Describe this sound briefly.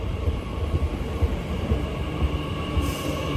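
Train running along the track: a steady low rumble with a whining tone and an irregular rattle of wheels over the rails, plus three brief high hisses.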